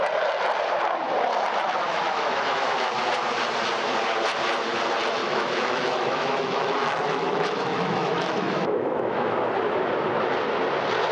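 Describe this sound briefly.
Jet noise of a US Air Force F-15E Strike Eagle's twin Pratt & Whitney F100 turbofans as it flies past low and banks overhead.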